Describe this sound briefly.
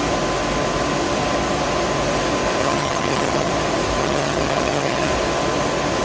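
KTX-1 high-speed train standing at the platform with its cooling fans and air conditioning running: a steady whirring with a constant high whine.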